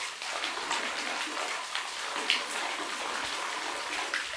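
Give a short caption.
Thin stream of water falling from a rock overhang into a small pool, a steady splashing and dripping with the sound of single drops, echoing off the rock walls.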